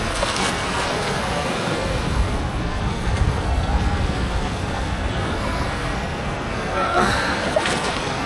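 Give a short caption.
Ocean surf washing, with wind buffeting the microphone, and a few short knocks scattered through.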